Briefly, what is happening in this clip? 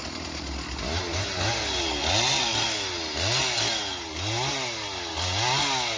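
Stihl two-stroke chainsaw cutting through the limbs of a fallen tree.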